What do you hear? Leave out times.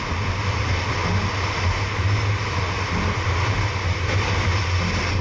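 Wind buffeting an action camera's microphone during a fast speed-riding descent and flight, a steady rushing noise with a heavy low rumble.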